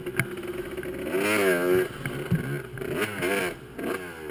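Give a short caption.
Dirt bike engine revving up and down over and over as it climbs a rocky, rutted trail, with occasional sharp knocks.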